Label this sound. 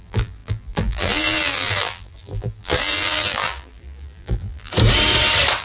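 cordless drill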